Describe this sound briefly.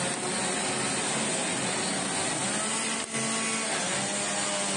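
Rotary veneer peeling lathe running and peeling a log into veneer: a loud, steady machine din with a motor hum that comes and goes and shifts slightly in pitch.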